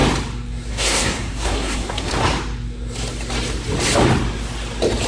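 Swishes of martial-arts uniforms and soft thuds of bare feet on foam mats, about five times, as two people kick and strike through a form.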